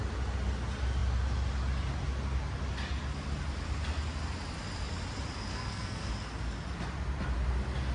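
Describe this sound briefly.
City street traffic: a steady low rumble of passing vehicles.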